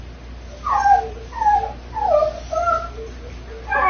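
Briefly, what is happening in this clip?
Dog whining in high, whistle-like calls, about six short whines, several sliding down in pitch: begging to be given meat.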